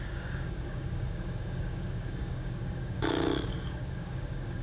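Steady low hum of a van's engine idling, heard inside the cabin. About three seconds in, a short, louder sigh.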